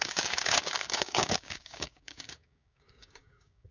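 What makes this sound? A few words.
card pack wrapper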